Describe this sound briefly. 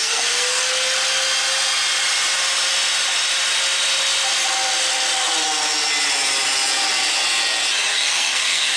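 Electric angle grinder with a flap disc grinding through a stripped steel bolt and nut on a tractor's battery cradle. It starts suddenly and runs continuously, the motor's whine sagging and recovering in pitch as the disc bites into the metal.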